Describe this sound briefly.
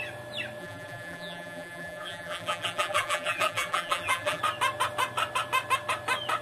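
Chickens calling: scattered short falling peeps through the first part.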